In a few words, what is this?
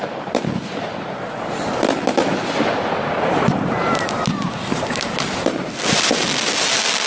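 fireworks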